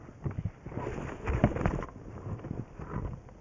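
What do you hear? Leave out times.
Hands working snowboard bindings and straps.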